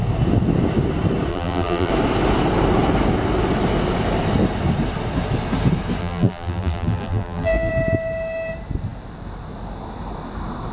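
TEM18DM shunting diesel locomotive running past with a gondola car: diesel engine noise and wheels knocking over the rails, loudest as it passes. About seven seconds in, the locomotive sounds one horn blast of about a second, and the noise fades as it moves away.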